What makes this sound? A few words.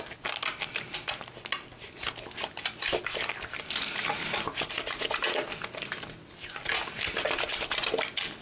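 hand washing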